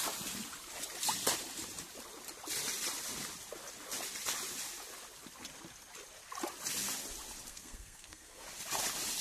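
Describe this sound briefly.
Water splashing and trickling, with wet rubbing, as a soapy motorcycle is scrubbed by hand in shallow pond water.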